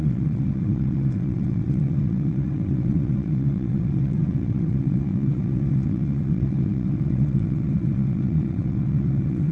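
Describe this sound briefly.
Steady low rumble of an airliner in flight heard from inside the passenger cabin: jet engine noise and rushing airflow, even and unchanging.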